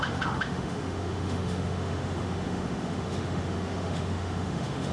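A steady low mechanical hum, with a few short falling squealing calls in the first half second from the bald eagles squabbling there, and a few faint high chirps later.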